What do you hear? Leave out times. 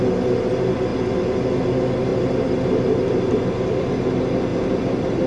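Heavy wrecker's diesel engine running steadily.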